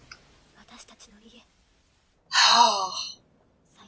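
A person's single breathy sigh, falling in pitch, about two and a half seconds in.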